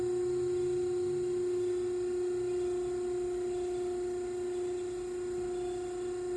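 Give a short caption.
Max-Pak MP48HD vertical baler's three-phase electric motor and hydraulic pump switching on suddenly and running with a steady, even hum-whine.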